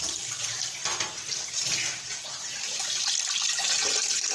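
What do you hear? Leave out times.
Water running.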